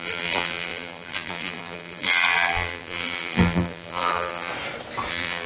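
A woman breathing hard after a round of jumping exercises, with one loud, rushing exhale about two seconds in. A short thump follows about a second later.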